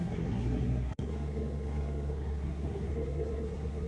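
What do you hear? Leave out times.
Interior sound of a 1985 Mercedes-Benz O305 city bus under way: a steady diesel engine and drivetrain rumble with a whine that shifts in pitch, dropping a little and later rising again as the bus changes speed.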